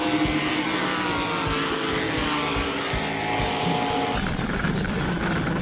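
Racing bulldog boat engines running hard at high revs, their pitch falling through the middle as a boat passes. About four seconds in the sound changes abruptly to a steady, lower engine drone with rushing noise, heard from aboard a racing boat.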